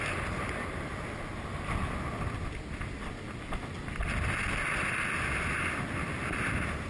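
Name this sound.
wind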